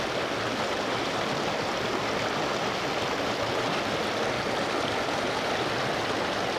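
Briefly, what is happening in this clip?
Mountain creek rushing steadily over rocks and through a small cascade, an even, unbroken water noise.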